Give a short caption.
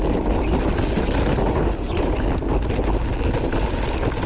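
Wind buffeting an action camera's microphone over a mountain bike's tyres rumbling down a rocky, muddy trail at speed, with scattered knocks from the wheels hitting stones.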